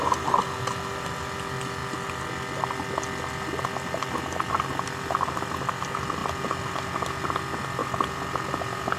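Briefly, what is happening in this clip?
The electric fuel pump of a 6.0L Powerstroke diesel runs on key-on, purging air from the fuel system into the open, empty fuel filter housing.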